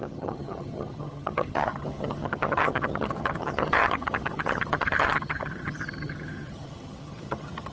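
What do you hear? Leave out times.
Marble-run balls rolling and clacking down wavy ramps, with many quick knocks and clicks.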